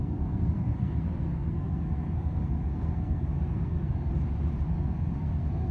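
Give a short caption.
Volvo FH 500 truck's 13-litre six-cylinder diesel running steadily under way, with a constant low drone of engine and road noise and faint steady higher tones over it.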